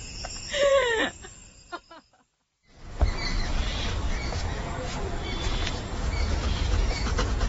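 A brief voice sound in the first second, then dead silence, then from about three seconds in a steady low rumble of background ambience with faint, repeated bird chirps.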